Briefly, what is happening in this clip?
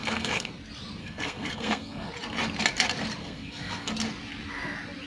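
A whole fish being scraped and cut against the fixed curved blade of a boti: irregular rasping scrapes and small clicks in bursts.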